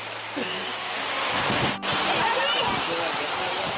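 Henrhyd Falls, a tall waterfall, pouring steadily into its plunge pool: an even hiss of falling water that jumps louder and brighter at a sudden break about halfway through. Faint voices sound under it.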